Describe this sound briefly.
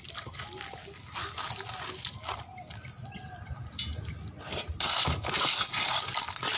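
A steady high cricket drone runs throughout.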